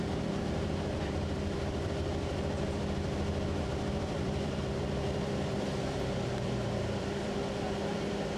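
Cummins ISC inline-six diesel and Allison B400R automatic transmission of a 2002 Blue Bird CS 40-ft transit bus driving along, heard from inside the passenger cabin as a steady engine drone. The engine note changes about six and a half seconds in.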